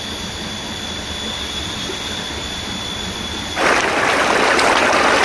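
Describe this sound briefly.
A rocky mountain stream rushing and splashing over boulders.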